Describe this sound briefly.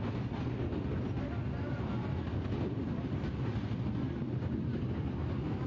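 Passenger train running at speed, heard from inside a coach by a barred window: a loud, steady rumble of the wheels on the rails with faint irregular clicks.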